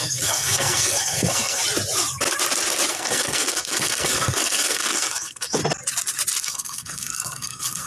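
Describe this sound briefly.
Plastic courier pouch crinkling, crackling and tearing open by hand.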